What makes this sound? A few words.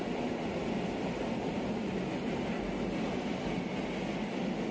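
freight train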